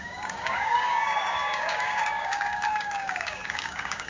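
A crowd cheering, with many voices whooping at once and some scattered clapping. It swells within the first second and dies away near the end.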